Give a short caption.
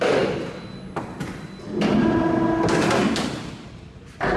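Knocks and metallic scraping clatter on a loaded goods truck's bed as a worker handles the crane slings around aluminium coils: sudden knocks a few times.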